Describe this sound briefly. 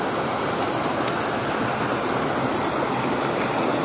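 Steady rushing of creek water.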